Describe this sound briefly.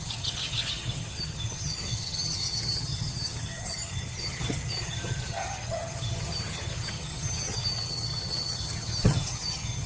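Several small birds singing and calling, with repeated trills and short falling whistles, over a steady high insect drone.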